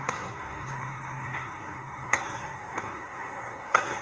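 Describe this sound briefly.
Badminton rally.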